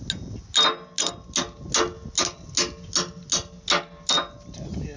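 About ten sharp, ringing metal-on-metal taps, roughly two and a half a second, stopping about four seconds in: a steel punch being struck to drive the retainer down into place on a Cat K series bucket tooth.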